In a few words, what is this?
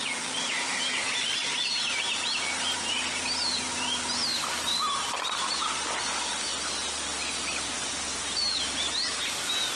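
bird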